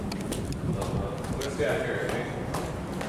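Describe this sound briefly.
Strong wind buffeting the camera microphone with a low rumble, over footsteps and knocks climbing stone stairs.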